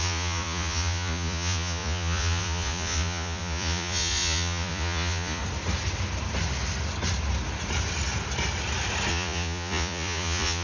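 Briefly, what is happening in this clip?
Freight train of open-top hopper cars rolling past close by: a steady rumble of steel wheels on the rails with a running clickety-clack of wheels over rail joints.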